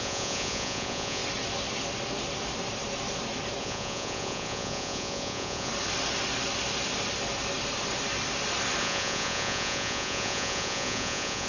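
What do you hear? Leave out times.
Chicken frying in a skillet.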